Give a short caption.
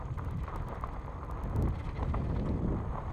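Fat bike riding over a dirt singletrack: a steady rumble of wind on the microphone and the fat tyres rolling over the ground, with scattered small clicks and rattles from the bike over the bumps.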